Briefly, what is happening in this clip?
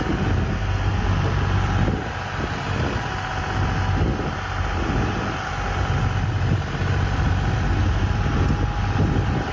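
John Deere 5042 D tractor's three-cylinder diesel engine running steadily under heavy load, pulling a fully loaded soil trolley hard enough to lift the front wheels.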